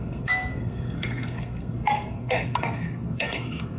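A metal spoon knocking and scraping against glass bowls while chopped pickles and cheese are scraped out: about seven sharp clinks, the first, about half a second in, ringing briefly.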